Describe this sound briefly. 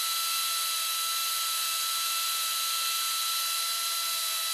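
Arbortech Mini Pro power carver running at a steady speed: a constant motor whine over a high hiss, with no rise or fall in pitch or level.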